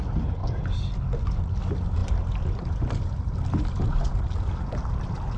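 Water lapping against the hull of a small fishing boat at rest, over a steady low rumble, with scattered faint knocks.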